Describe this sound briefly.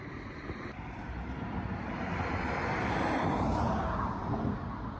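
A vehicle passing by.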